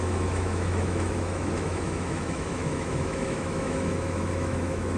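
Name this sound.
diesel engine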